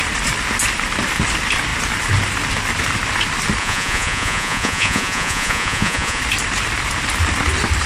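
Light rain: a steady soft hiss with scattered drip ticks, about one or two a second.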